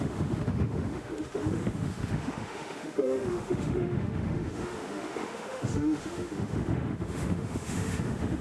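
Loud, gusty wind buffeting the microphone aboard a sailing boat, with sea noise underneath.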